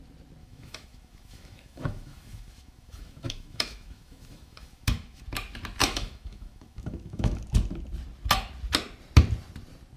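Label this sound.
power drill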